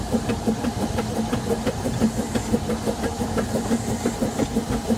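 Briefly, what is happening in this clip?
Ffestiniog Railway Double Fairlie steam locomotive David Lloyd George working a train away from the station, its exhaust chuffing in quick, even beats over a steady hiss of steam. It is heard from the carriage right behind the engine.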